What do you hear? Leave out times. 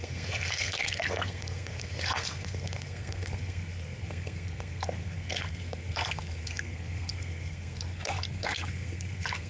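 Shallow muddy water splashing and sloshing in short, irregular bursts as a woven bamboo plunge-basket fish trap is pushed into the mud and hands and feet stir the water around it.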